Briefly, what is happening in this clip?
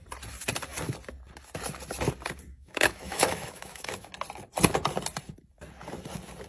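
Packaged snacks (small cardboard boxes, drink cartons and pouches) being set one by one into plastic refrigerator drawers and bins.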